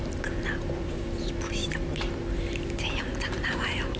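A woman whispering in short phrases, over a low steady hum that stops about three seconds in.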